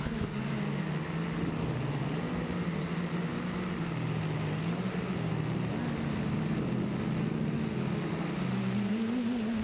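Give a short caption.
Multirotor drone's electric motors and propellers whining, heard from the camera riding on the drone.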